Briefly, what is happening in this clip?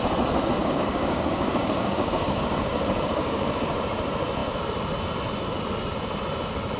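MBB-Kawasaki BK 117 helicopter's twin turbine engines running on the ground with the main rotor turning: a steady turbine hiss and whine.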